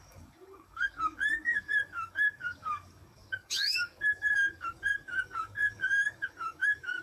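Cockatiel whistling: two runs of short, clear whistled notes, broken about three and a half seconds in by a sharp rising call.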